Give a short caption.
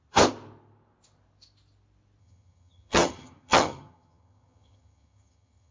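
Pistol fired at a 10-metre target from a Sarsılmaz handgun.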